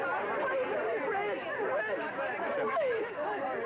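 Several voices talking over one another at once: steady, unintelligible chatter with no single clear speaker.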